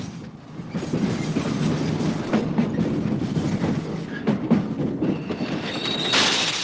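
Freight cars rolling down a hump-yard slope by gravity, their steel wheels rumbling and clicking over the rail joints and switches. About five seconds in, a high steel-on-steel squeal with a loud hiss rises and then fades, as the yard's retarders grip the wheels to brake the cars.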